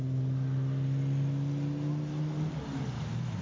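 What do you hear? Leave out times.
Car engine accelerating under load.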